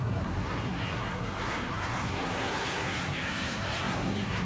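Piston engines of warbird aircraft running as they taxi, a loud, steady noise with a low rumble underneath.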